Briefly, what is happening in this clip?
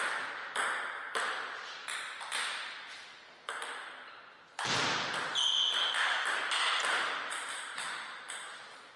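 Celluloid-type table tennis ball struck back and forth by rubber-faced paddles and bouncing on the table.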